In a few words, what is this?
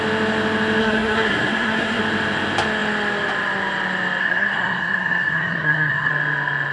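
cooling fan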